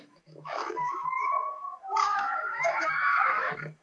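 Distant voices screaming and shouting in a replayed phone video of a crowd, heard through a video call. There are two wavering, drawn-out cries, the second beginning about two seconds in.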